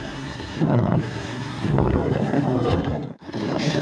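A vehicle engine running while moving along a road, with wind buffeting the microphone; it grows louder about a second in and again from about two seconds, and cuts out briefly near the end.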